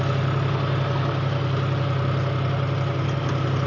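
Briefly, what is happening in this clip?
John Deere farm tractor's diesel engine running steadily while pulling a disc implement through the soil.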